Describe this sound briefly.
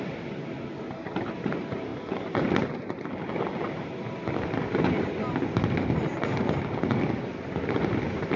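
Aerial fireworks bursting in rapid succession.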